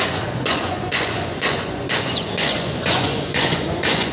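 Steady hammering: sharp, evenly spaced strikes, about two a second, with a short ring after each.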